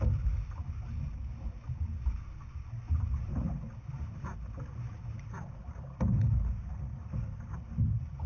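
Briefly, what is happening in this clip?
Wind buffeting the microphone of a canoe-mounted camera as an outrigger canoe is paddled along, a gusting low rumble with water swishing beneath.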